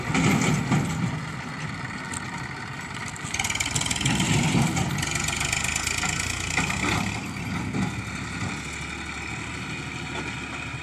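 Farm tractor's diesel engine running as it pulls a trailer across rough ground. It gets louder about half a second in, and again for a couple of seconds from about three and a half seconds in.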